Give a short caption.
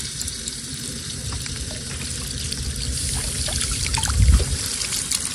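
River water trickling and splashing against the side of a wooden boat.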